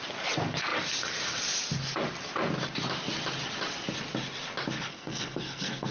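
Paper rustling as a fresh sheet is put in place, then a pencil writing on the paper in a run of short strokes.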